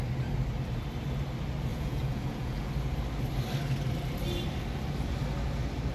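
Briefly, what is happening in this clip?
Steady low drone of a car driving, engine and road noise heard from inside the cabin.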